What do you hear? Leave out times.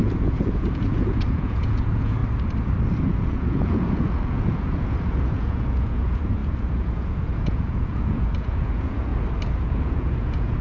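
Wind rumbling on the microphone of a moving bicycle, over steady city road traffic.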